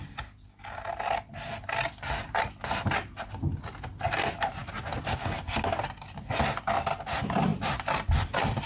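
Scissors cutting through a thin cardboard cereal box: a series of short crunching snips, roughly one or two a second.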